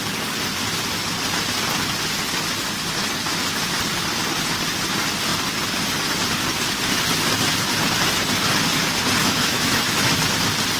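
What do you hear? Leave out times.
Hailstones falling heavily onto a garden's lawn, paths and shrubs.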